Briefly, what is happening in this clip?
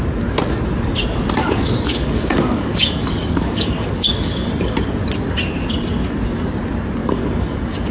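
Irregular sharp knocks of a ball being struck or bouncing in a large indoor hall, over a steady low background hum.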